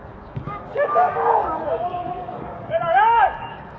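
Shouting voices out on a football pitch: one call about a second in that ends in a long held note, and a second short shout a little after three seconds.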